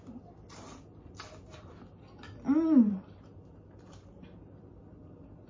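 A person eating birria ramen: a few short clicking and slurping eating noises, and about three seconds in a single hummed sound of enjoyment that rises and falls in pitch.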